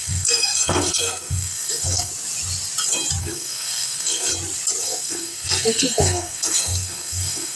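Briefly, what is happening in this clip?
Metal spatula stirring and tossing cut okra in a hot metal kadhai.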